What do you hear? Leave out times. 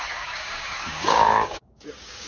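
Die-cast toy cars rolling at speed down plastic drag-strip lanes.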